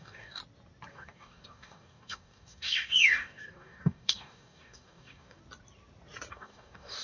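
Close-up eating sounds: wet mouth clicks and lip smacks while chewing rice eaten by hand, with a louder squeaky smack about three seconds in.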